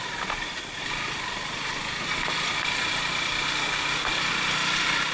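KTM motorcycle engine running steadily at low speed while climbing a wet cobbled road, with a few light knocks scattered through.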